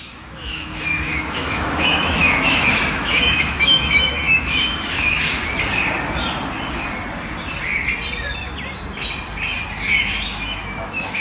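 Birds calling in trees: many short chirps and squawks overlapping, over a steady low background noise.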